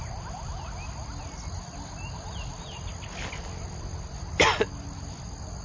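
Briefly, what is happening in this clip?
Outdoor field ambience.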